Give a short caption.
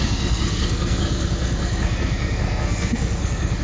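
A 4WD ute's engine idling steadily.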